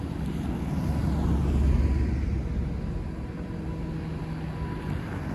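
A motor vehicle driving past with a low engine and tyre rumble that grows to its loudest about one and a half seconds in and then fades.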